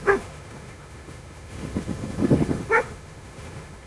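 German Shepherd dog giving two short, high barks about three seconds apart, with a spell of low rustling and thumps just before the second bark.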